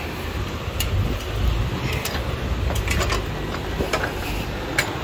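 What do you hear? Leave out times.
Irregular light clanks and clicks of someone climbing a metal ladder.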